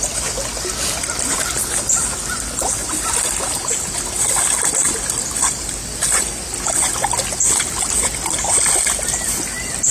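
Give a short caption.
Dog swimming: small irregular splashes and water trickling and lapping as it paddles.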